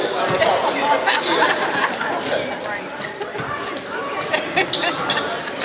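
Overlapping chatter of voices from spectators and players in a gymnasium, with a few scattered sharp knocks.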